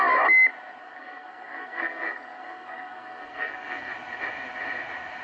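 CB radio receiver's speaker: a thin, narrow-band received transmission with sliding tones cuts off about half a second in with a short high beep, a roger beep. It drops to faint static with weak distant skip signals fading in and out.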